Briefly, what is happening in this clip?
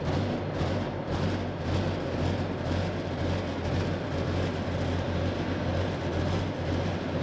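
John Deere 8960's Cummins six-cylinder turbo diesel running just after a cold start.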